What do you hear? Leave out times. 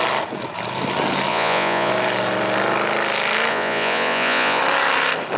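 A lifted 4x4 truck's engine revving hard as it churns through deep mud, its pitch rising and falling again and again with the throttle over the steady noise of spinning tyres and mud.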